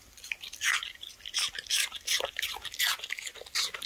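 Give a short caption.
Toy terrier dog chewing a piece of raw apple.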